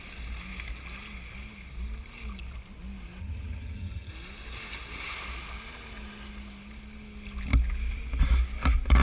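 Surf washing around and over a GoPro in its waterproof housing at the water's edge: a low water rumble, then loud splashing and knocks against the housing in the last two seconds. A faint warbling tone runs under it.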